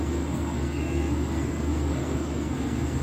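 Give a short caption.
Express passenger train standing at the platform, its machinery running with a steady low hum that does not change.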